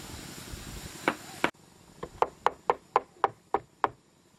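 Hand hammer knocking: two sharp blows, then after a short break a quick series of about nine sharp strikes, roughly four a second.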